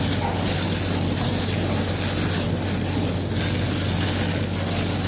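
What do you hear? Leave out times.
Boiled flat beans and green tomatoes being mashed and mixed by hand into a bhorta: faint, irregular soft squishing and crushing, over a low steady hum.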